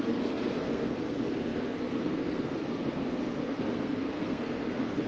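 Steady, unchanging rushing noise of ventilation fans.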